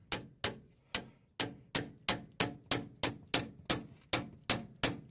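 A hammer clanging repeatedly on a steel pickle fork wedged under a truck's sway bar end link, about sixteen sharp ringing strikes at roughly three a second. The rusted end link does not come free.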